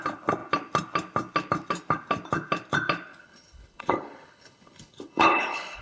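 Heavy rusty cast-iron gear of an old cane mill being rocked by hand on its shaft, knocking metal on metal in a quick run of ringing clinks, about five a second. After a pause come one more knock and then a single louder clank that rings on. This is the stuck gear being worked loose to pull it off.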